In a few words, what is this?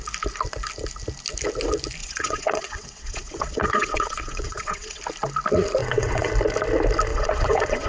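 underwater water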